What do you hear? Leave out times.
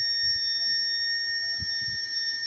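Small 12 V DC cooling fan running on load.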